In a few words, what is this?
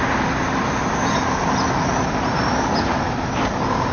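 bird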